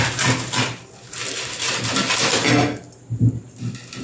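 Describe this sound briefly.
A knife sawing through a crusty bolillo roll toasted on a comal.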